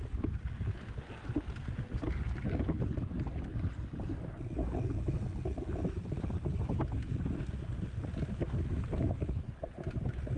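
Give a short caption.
Mountain bike ridden fast on a dirt singletrack: wind rumbling on the camera's microphone over the tyres rolling on dirt, with small rattles and clicks from the bike over bumps.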